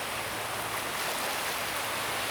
淡水區崁頂里, New Taipei City - the waves
at the seaside, Sound waves
Zoom H2n MS+XY + H6 XY
Tamsui District, New Taipei City, Taiwan, 5 April